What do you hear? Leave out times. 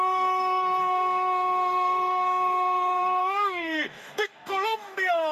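Football commentator's drawn-out "gol" cry, one long shout.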